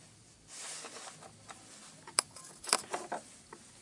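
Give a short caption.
Handling noise.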